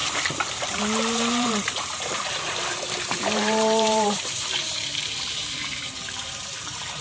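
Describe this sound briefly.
A thin stream of water pouring steadily into a basin of bathwater, trickling and splashing around a puppy being washed.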